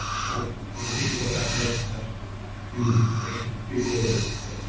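A person breathing close to the microphone: four faint, hissy breaths a second or so apart.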